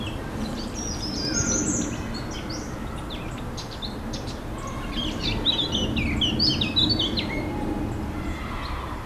Soundscapes > Nature
20250312 Collserola Cadernera Wind Quiet
Wind, Quiet, Cadernera, Collserola